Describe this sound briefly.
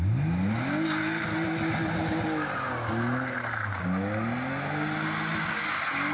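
BMW 320 E46 engine revving hard while the car does donuts, tyres spinning and skidding across the pavement.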